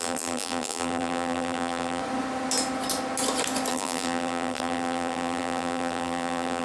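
A hand tool scraping and chipping weld spatter off a small welded steel-rod figure: quick runs of sharp metallic clicks and scrapes in the first second and again about three to four seconds in, then a single click. A steady low hum runs underneath.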